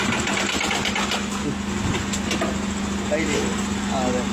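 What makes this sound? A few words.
speech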